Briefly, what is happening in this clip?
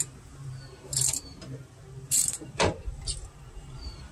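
Hand ratchet wrench clicking in short runs, a few strokes at a time, as a battery terminal clamp is tightened by hand, over a faint low hum.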